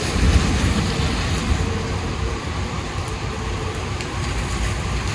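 Steady rain falling on wet pavement, with a low rumble in about the first second.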